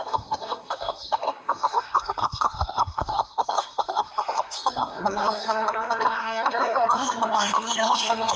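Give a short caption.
Chukar partridge calling.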